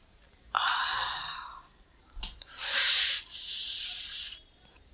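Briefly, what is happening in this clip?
A person breathing slowly and deeply, two full breaths in and out, each out-breath like a sigh.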